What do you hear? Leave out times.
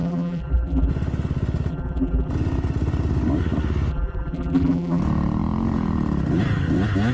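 Dirt bike engine being ridden, revving up and dropping back again and again with the throttle.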